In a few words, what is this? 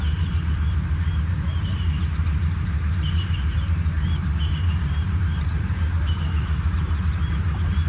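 ambience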